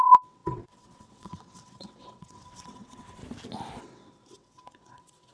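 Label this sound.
hand mixer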